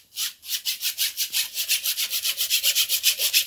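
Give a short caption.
A spoon rubbing and scraping flour through a mesh sieve into a stainless steel bowl, in rapid repeated strokes that grow faster and more even.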